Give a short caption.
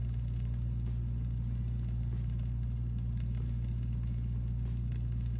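Flux-cored arc welding, the arc crackling steadily, over the steady drone of an engine-driven welding machine running.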